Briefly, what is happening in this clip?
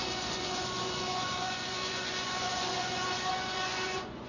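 Antique belt-driven circular sawmill running steadily, its flat belts and friction feed turning with a constant low hum.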